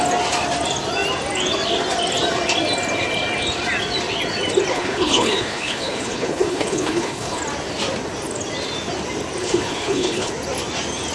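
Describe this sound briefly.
A flock of domestic pigeons feeding, with cooing, scattered wing flaps and the light ticking of beaks pecking at grain on concrete. Small birds chirp over them throughout.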